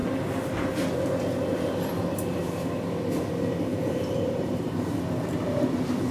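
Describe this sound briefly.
Intercity train running along the track, heard from on board: a steady rumble with a low hum and scattered clicks of the wheels over rail joints and points.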